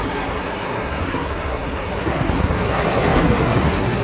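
Ocean surf washing and breaking over boulders at the shoreline, with wind buffeting the microphone; the wash swells louder about three seconds in.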